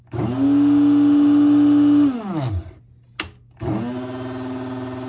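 Krups Silent Vortex blade coffee grinder's motor whirring up, running steadily and winding down twice, with a click between the runs. The first run is much louder and a little higher in pitch than the second, as the grinder is switched between its high and low settings.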